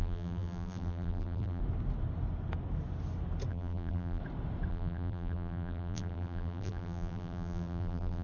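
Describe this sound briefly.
Steady in-cabin road noise of a car cruising at highway speed: a constant low rumble of tyres and engine with wind hiss, plus a few faint clicks.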